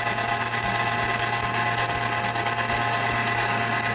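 Electric stand mixer running steadily at high speed with a steady whine, its beater mixing cake batter of creamed butter and sugar, eggs and milk.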